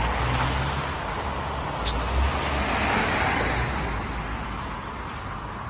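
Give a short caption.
A road vehicle passing on a city street.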